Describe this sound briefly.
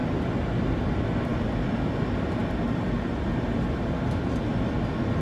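Airliner cabin noise during the landing descent: the steady rush of engines and airflow heard from inside the passenger cabin, with a faint high whine over it.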